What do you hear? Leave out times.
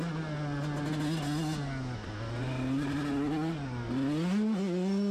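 Stock Yamaha YZ125 single-cylinder two-stroke engine pulling hard on a dirt trail, heard from on the bike.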